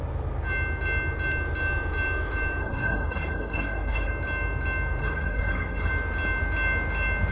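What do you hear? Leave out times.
Canadian Pacific diesel freight locomotive approaching with a steady low engine and rail rumble.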